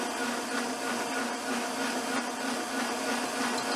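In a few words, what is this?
stand mixer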